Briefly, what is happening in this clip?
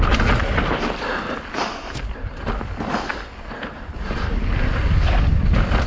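An e-bike descending a steep dirt-and-rock trail: wind rumbles on the rider-mounted camera's microphone over the clatter and knocks of the bike and its tyres on roots and rock.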